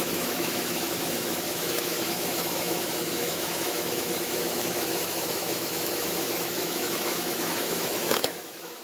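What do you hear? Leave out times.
Factory-floor machinery running: a steady mechanical drone with a layered hum from large molding machines.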